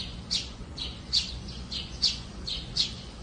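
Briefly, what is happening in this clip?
Sparrows chirping.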